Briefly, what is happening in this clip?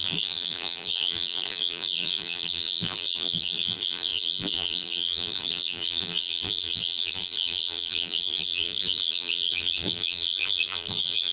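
A flock of two-week-old chicks peeping continuously, many at once, while pecking a grain mix from a plastic trough feeder, with a steady patter of beak taps under the peeping.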